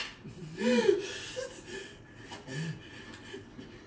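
A few short, wordless vocal sounds and breaths, the loudest about a second in and a lower one near three seconds.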